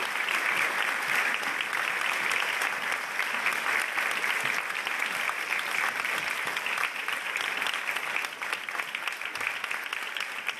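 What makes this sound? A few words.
applause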